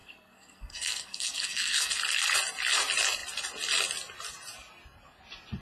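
Foil wrapper of a Bowman baseball card pack being torn open and crinkled by hand: a crackling rustle that lasts about three and a half seconds, loudest in the middle. A soft knock follows just before the end.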